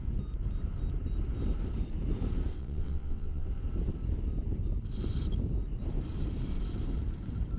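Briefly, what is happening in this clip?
Wind rushing over an action camera's microphone in paraglider flight: a loud, steady low rumble. Faint, high, repeated beeps of a flight variometer sound behind it.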